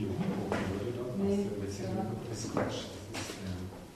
Berlin-Pankow, Berlin, Deutschland - atelier
Reahearsal "Gruenanlage / Nora Volkova" about to commence.
Berlin, Germany, 12 January